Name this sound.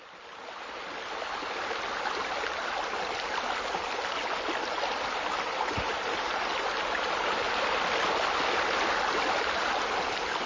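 water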